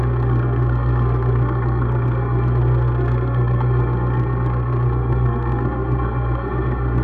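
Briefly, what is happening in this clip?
Tractor engine running close to the microphone.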